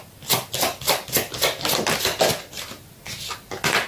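Tarot cards being handled: a quick run of soft papery flicks from the deck for the first two and a half seconds, then a sharper snap near the end as a card is laid down on the spread.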